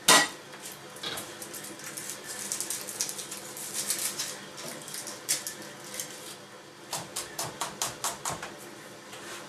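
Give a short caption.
Chef's knife chopping garlic on a plastic cutting board.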